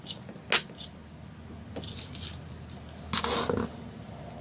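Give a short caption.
Small clicks, taps and rustles of gloved hands handling a drill's metal gear housing and squeezing a plastic grease bottle into it.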